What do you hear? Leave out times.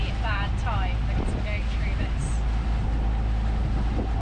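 A sailboat's engine running steadily under way on a calm passage: a loud, even low drone with a steady mid-pitched tone above it.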